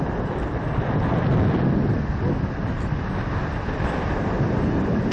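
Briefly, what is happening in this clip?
Strong wind buffeting the microphone: a loud, churning rumble that covers everything else.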